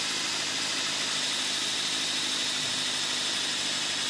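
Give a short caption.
Gauge 3 live-steam, methylated-spirit-fired model of a Stanier 8F locomotive under steam.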